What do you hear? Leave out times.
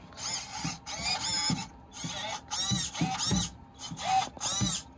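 Suspension servos of a Redcat lowrider RC car whining in quick repeated bursts as the car is raised, dropped and hopped by remote control. Short rising and falling whines alternate with knocks of the car settling onto the table.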